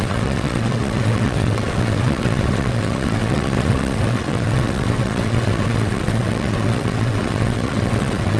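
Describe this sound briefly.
Miller packaged air conditioner running, heard through a duct register: a steady rush of moving air over a constant low hum from the unit's motors.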